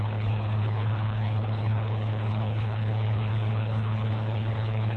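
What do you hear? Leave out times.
Scooter engine running at a steady cruising speed, heard from on board: a loud, constant low drone that does not change.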